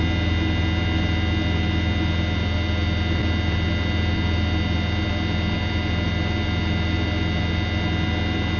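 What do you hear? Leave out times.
A steady droning hum made of many fixed tones, with no rhythm or change in pitch.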